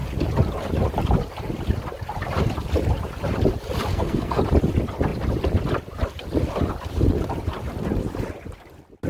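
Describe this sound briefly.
Wind gusting over the microphone and water washing along the hull of a small open sailboat, a Drascombe Lugger, sailing through choppy water.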